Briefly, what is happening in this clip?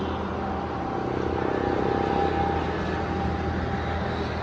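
Indian Railways WDG-5 diesel locomotive's 16-cylinder EMD 710 two-stroke engine droning steadily in the distance as it approaches slowly at the head of a freight train.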